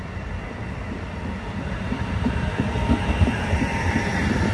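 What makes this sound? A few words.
train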